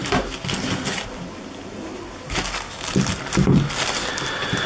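Thin white packaging wrap crinkling and rustling as it is unfolded by hand, in uneven bursts, with the loudest crackle about three and a half seconds in.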